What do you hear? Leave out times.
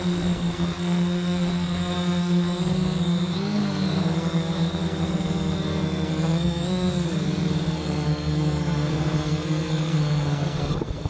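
A 3DR X8 coaxial octocopter's electric motors and propellers buzzing steadily in flight, heard from the aircraft's own on-board camera. The pitch wavers up and down now and then as it manoeuvres.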